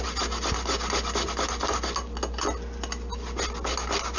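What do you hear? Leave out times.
Fresh ginger root being grated on a small metal hand grater: a steady run of quick rasping strokes, broken by a few short pauses.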